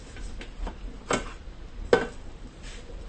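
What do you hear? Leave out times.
Plastic simmering basket lifted out of a Thermomix TM6's stainless steel mixing bowl with the spatula hook, giving a few scattered light clicks and knocks.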